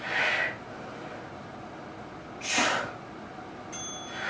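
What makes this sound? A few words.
breathing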